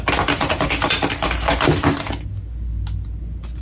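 A deck of tarot cards being shuffled by hand: a rapid run of card flicks for about two seconds, then a few faint ticks.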